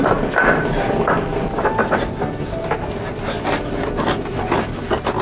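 Screw of a wooden bending press being cranked down by hand on a steamed board, with two sharp knocks at the start and about half a second later, then a run of small clicks and short squeaks as the threaded rod turns and the wood is forced into the form.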